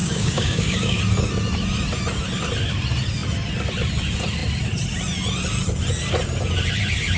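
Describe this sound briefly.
Small electric motors and gear drivetrains of 1/24-scale RC rock crawlers whining steadily, the pitch rising and falling with the throttle as they climb, with scattered clicks and scrapes of tyres on rock.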